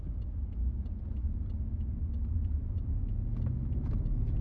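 The 2011 BMW B7 Alpina's twin-turbo V8, heard from inside the cabin over steady road rumble. Its note rises and grows louder in the last second or two as the car accelerates in sport mode.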